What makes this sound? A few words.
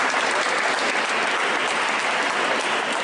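applause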